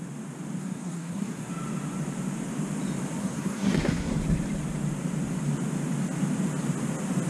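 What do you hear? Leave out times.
Steady background rumble and hiss of city traffic around a high-rise apartment complex.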